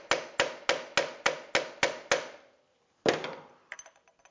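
A mallet tapping on an aluminium head setting tool, driving a rear-shock seal head down into the shock body below its retaining-clip groove: about nine quick, even knocks, roughly three a second, then one more knock after a short pause. A few light metallic clicks follow near the end as the parts are handled.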